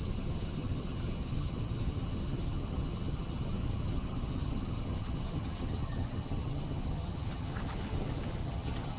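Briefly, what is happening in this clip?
A steady, high insect drone, typical of a summer cicada chorus, with a low rumble underneath.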